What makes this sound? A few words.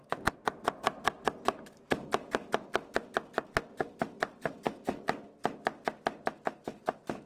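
knife chopping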